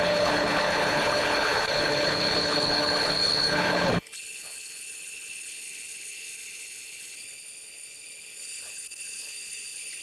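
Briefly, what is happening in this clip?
Metal lathe running while the cutting tool turns a taper on a metal hammer handle, throwing off curled chips: a loud, steady machining noise with whining tones.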